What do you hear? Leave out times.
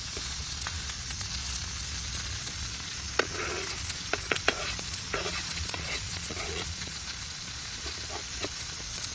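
Egg dosa sizzling steadily in oil on a flat tawa griddle.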